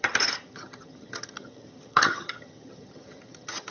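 Plastic Lego bricks clicking and knocking as sections of a brick-built castle are pulled off and set down by hand: a few short separate clatters, the loudest about two seconds in.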